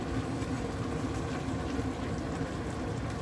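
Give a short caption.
Mango talkari boiling hard in an uncovered aluminium pot on high heat as its cooking liquid boils down, with a spoon now and then scraping through the mango pieces. A steady hum runs underneath.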